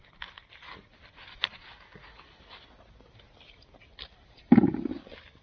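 Rustling and crackling of forest leaf litter and twigs close to the microphone, in many small irregular clicks, with one louder low thump just before four and a half seconds in.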